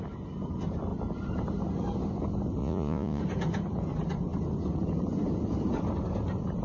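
Kraken, a Bolliger & Mabillard floorless steel roller coaster, its train rumbling along the track at speed through banked turns, with wind buffeting the microphone.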